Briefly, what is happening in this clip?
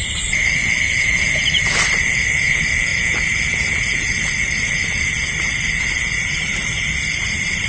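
Night-time insect chorus: a steady high-pitched trilling.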